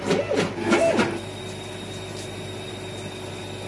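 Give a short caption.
Laser cutter running with a steady hum and a faint high whine.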